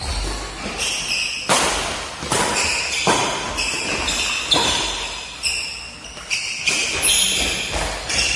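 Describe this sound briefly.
Badminton rackets striking a shuttlecock in a fast doubles rally.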